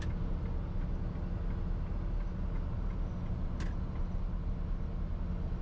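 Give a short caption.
Mercedes-Benz Atego truck's diesel engine and road noise heard from inside the cab while cruising at steady motorway speed: a constant low rumble with a steady hum over it, and a couple of faint brief clicks.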